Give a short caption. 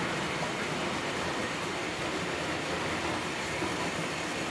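Tri-ang 00 gauge model train, the 'Albert Hall' locomotive hauling a rake of goods wagons, running along the track.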